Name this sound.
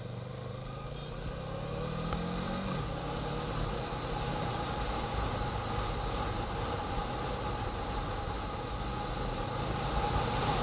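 engine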